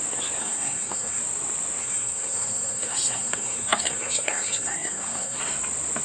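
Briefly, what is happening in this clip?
Steady, high-pitched chorus of insects such as crickets.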